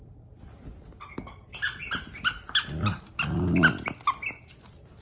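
Dog whining: a run of short, high squeaks, with a lower, longer whine about three seconds in.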